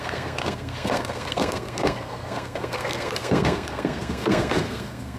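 Handling noise: a plastic quadcopter drone and its cardboard box and foam packaging being moved about on a table, giving a string of irregular light knocks, taps and rustles.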